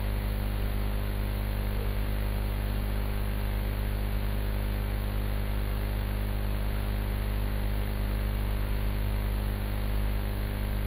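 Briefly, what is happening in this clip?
Steady low electrical mains hum with a faint hiss: the background noise of the recording microphone, with no other sound on top.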